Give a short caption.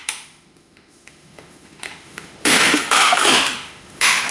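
Cowboy boot heels crushing model train houses.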